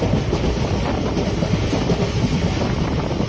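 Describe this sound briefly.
Passenger train running at speed, heard from on board: a steady, loud rumble of the wheels on the track.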